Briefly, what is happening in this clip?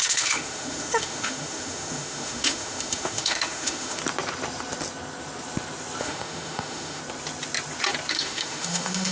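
Scattered small metallic clicks and taps of hands and tools working screws and parts on a Dell PowerEdge R710 server's steel chassis.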